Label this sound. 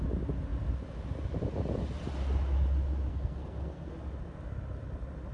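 vehicle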